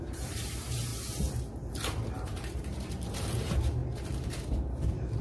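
Kitchen sink faucet running as hands are rinsed under it, shut off about one and a half seconds in, followed by a few light clicks and knocks.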